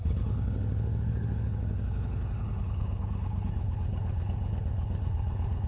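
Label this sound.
motorcycle engine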